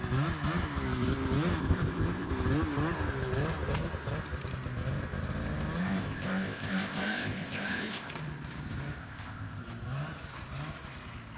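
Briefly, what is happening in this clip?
Ski-Doo snowmobile's Rotax 700 two-stroke twin engine revving.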